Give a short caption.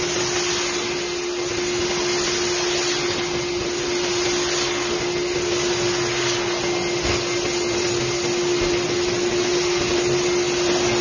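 Air-dusting wand worked over a wool rug, a steady rush of air with a steady motor hum underneath, pulling out the dry soil left after the first dusting.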